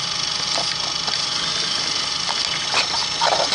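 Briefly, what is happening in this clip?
Handheld camcorder noise.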